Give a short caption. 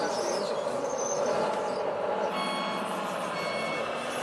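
Simulated diesel engine sound from the sound modules of radio-controlled scale trucks and construction machines, running steadily.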